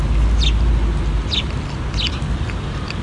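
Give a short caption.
A small bird chirping over and over.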